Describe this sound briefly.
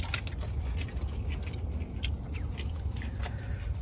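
A person eating a foil-wrapped wrap: scattered short crinkles of aluminium foil and chewing over the steady low rumble of a car's cabin.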